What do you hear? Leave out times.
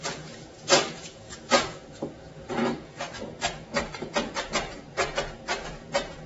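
Chef's knife chopping fresh parsley on a plastic cutting board.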